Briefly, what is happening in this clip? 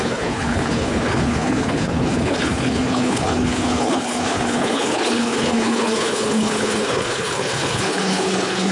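Motorboat engines running at speed, a steady drone with wind buffeting the microphone.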